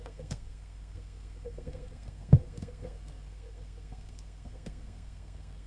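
Dimple pick probing the pins of a Mul-T-Lock Classic cylinder: scattered light metallic clicks, with one sharper click about two and a half seconds in.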